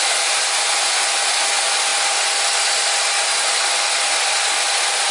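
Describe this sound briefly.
Portable band saw running steadily with its blade cutting a small hand-held part: a loud, even rasping hiss with a steady whine underneath.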